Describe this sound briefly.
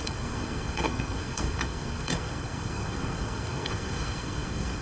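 Scattered faint clicks and ticks of a small screwdriver turning the screws of a Thermalright LGA1700 CPU contact frame a quarter turn at a time, about seven in all.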